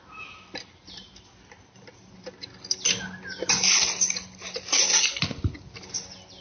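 Hands working on a chainsaw being cleaned of sawdust: a sharp click about two and a half seconds in, then two short scraping rustles about a second apart. Faint bird chirps in the background.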